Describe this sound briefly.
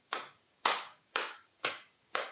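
Hands slapping out a steady walking beat.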